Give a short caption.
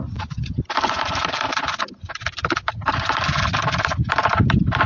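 Large kitchen knife slicing an onion into half-rings on a wooden cutting board.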